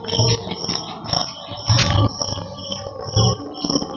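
Crickets chirping in a steady, evenly pulsing rhythm, with a dull low thump about once a second.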